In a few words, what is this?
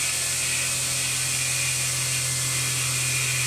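belt grinder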